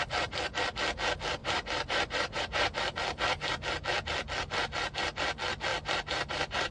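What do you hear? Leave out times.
Ghost-hunting spirit box sweeping through radio stations.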